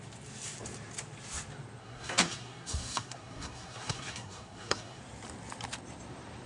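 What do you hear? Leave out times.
A few light knocks and clicks of handling.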